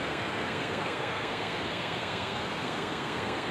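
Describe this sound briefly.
Canal water rushing through a regulator's gates and churning into white water below, a loud, steady rush of water.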